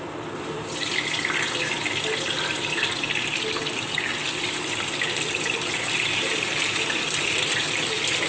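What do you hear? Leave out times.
Sweet potato slices frying in hot oil in a pan.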